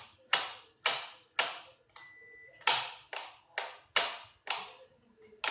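Small knife chopping strawberries on a cutting board: sharp knocks of the blade striking the board, about two a second.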